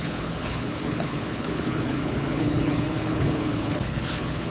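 Steady low background hum with a few faint clicks of eating by hand: squid being picked apart with the fingers and chewed.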